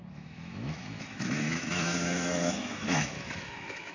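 Dirt bike engine revving up hard about a second in and held at high revs as the bike climbs a jump, with a short sharp rev just after three seconds before it eases off in the air.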